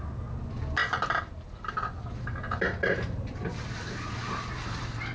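Metal cookware clattering: a large pot knocking against metal bowls, in a cluster of clanks about half a second in and two sharp ones about two and a half seconds in, over a steady low hum.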